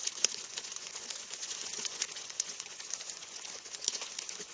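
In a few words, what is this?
crackling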